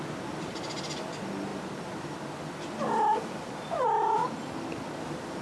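A cat meowing twice, two short calls about a second apart, the second a little longer.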